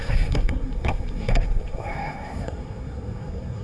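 Golf clubs clinking against one another in a golf bag as a five wood is drawn out: a run of sharp clicks over the first second and a half, over a low rumble.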